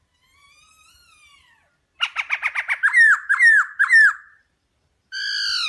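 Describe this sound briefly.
Laughingthrush singing loud phrases of slurred whistles mixed with fast rattling trills. The phrases repeat with short pauses between them.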